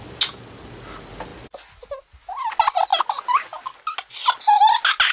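A faint kiss smack about half a second in. Then, after a short silent cut, a woman laughing in quick, high-pitched giggles through the rest.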